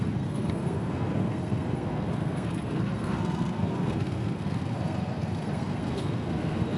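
A steady stream of small motorcycles and scooters riding past close by: a dense, even drone of engines and exhausts with no single machine standing out.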